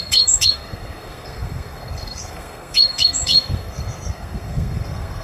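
A small songbird calling: two quick runs of three sharp, high notes, about three seconds apart, with fainter chirps in between.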